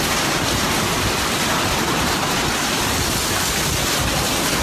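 Steady wash of sea waves and rain, with wind rumbling on the microphone.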